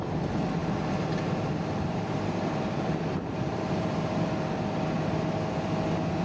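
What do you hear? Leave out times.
Intercity bus cruising on a highway, heard from inside the cabin: a steady drone of the diesel engine and road noise, with a constant low hum that doesn't change in pitch.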